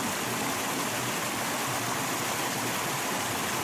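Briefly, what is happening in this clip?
Running stream water rushing in an even, unbroken flow.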